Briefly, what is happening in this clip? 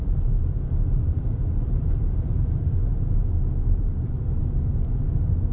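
Steady low road and tyre rumble inside the cabin of a 2021 Toyota RAV4 Hybrid driving on a wet road.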